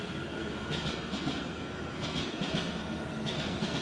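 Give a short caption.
Tobu 50000 series electric commuter train pulling out of the station and gathering speed, its wheels clattering over the rail joints in repeated clusters of clacks.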